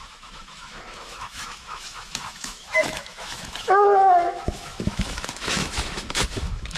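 Overheated coonhounds panting hard at the tree. One dog gives a single short bark about halfway through, and footsteps rustle through leaves and brush.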